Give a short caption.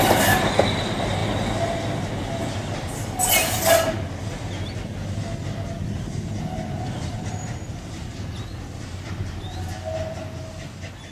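Steam train's passenger carriages rolling past close by.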